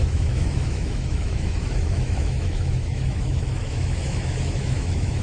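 A boat's engine running, a steady low rumble under an even hiss of wind and sea noise.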